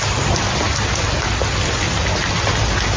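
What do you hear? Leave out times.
Steady rain falling.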